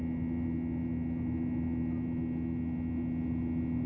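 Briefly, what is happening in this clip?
Boeing 737-800's CFM56 turbofan engines running steadily during the climb-out, heard inside the cabin by the wing: a constant loud drone with a strong low hum and a thin high fan whine over rushing air.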